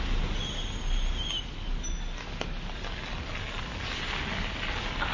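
Steady hiss of rain falling on wet pavement over a low city rumble, with a louder swell of hiss near the end.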